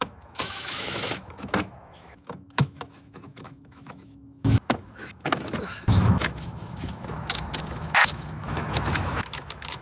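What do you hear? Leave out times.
Hands unclipping and handling parts in a car's engine bay while the airbox and battery tray come out: scattered clicks, knocks and scrapes.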